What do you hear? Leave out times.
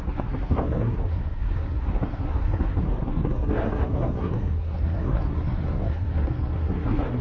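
Wind buffeting the microphone outdoors: a steady low rumble with gusty rushes on top.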